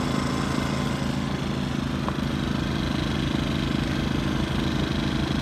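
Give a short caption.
Small gas-powered portable inverter generator running steadily, its engine note pulsing with an even, fast beat.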